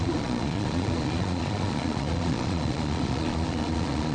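Hudson-Bergen Light Rail car running at speed, heard from inside the car: a steady rumble with a faint high steady tone.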